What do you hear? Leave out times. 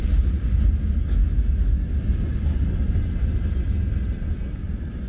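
Long freight train of open-top wagons rolling past close by.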